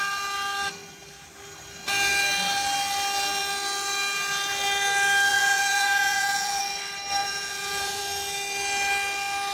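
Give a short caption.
COMEID CNC router with six spindles, its spindles whining at a steady high pitch while the bits cut templates.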